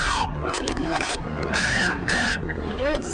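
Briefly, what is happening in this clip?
Telephone ringback tone of an outgoing call.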